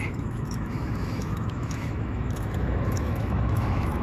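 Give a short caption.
Red-nose pit bull walking on a leash, its chain collar jingling lightly over a steady low rumble.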